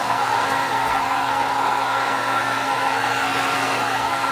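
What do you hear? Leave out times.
Handheld electric heat gun running continuously, a steady rush of hot air over a constant motor hum, as it dries freshly splattered paint on a canvas.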